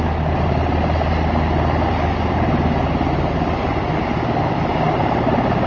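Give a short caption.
UH-60 Black Hawk helicopters running on the ground, a loud steady drone with a higher whine above it that holds throughout.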